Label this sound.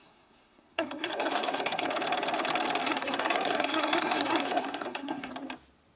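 sewing machine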